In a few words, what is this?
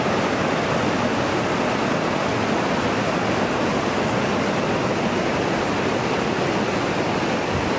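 rapids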